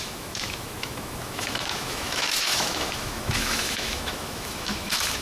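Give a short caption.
Paper rustling and handling noises of items on a table.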